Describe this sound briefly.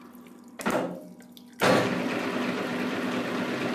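Metal lathe turning a metal bar with an ISCAR DNMG insert cutting under flood coolant: the spindle running steadily with coolant splashing over the work.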